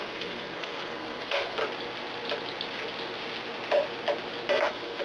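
Onions sizzling in a frying pan with a steady hiss, stirred with metal utensils that click and scrape against the pan at irregular moments.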